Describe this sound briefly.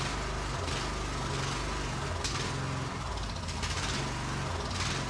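Riding lawn mower's 15 hp Briggs & Stratton engine running loudly just after starting, fed by a carburetor borrowed from a 12 hp engine. It runs a little unevenly.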